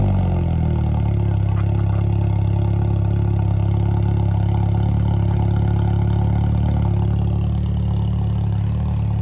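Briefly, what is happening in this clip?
Jeep Wrangler JL's 2.0-litre turbocharged four-cylinder idling through a Flowmaster American Thunder high-clearance muffler-delete pipe just after a cold start.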